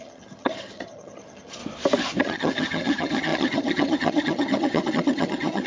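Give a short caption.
Rudiger roll friction fire.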